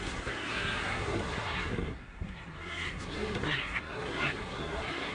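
Motor vehicle engine running close by amid road and wind noise, with a steady pitch that holds for about a second and a half, then falls away.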